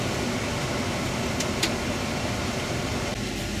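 Steady rumble and hiss of a Setra coach's engine and tyres on the road, heard from inside the cabin, with two brief light clicks about one and a half seconds in. The sound cuts off abruptly just before the end.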